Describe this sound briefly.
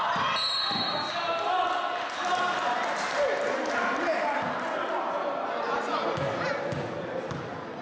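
Spectators and players calling out and shouting over a live basketball game in a large gym, with a basketball bouncing on the hardwood court at times.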